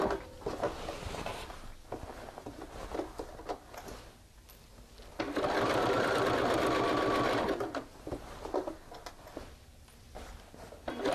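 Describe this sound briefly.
Bernina sewing machine edge-stitching a shirt collar stand in short runs.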